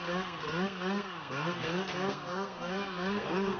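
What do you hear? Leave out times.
Small two-stroke motorcycle engine revved in quick repeated throttle blips.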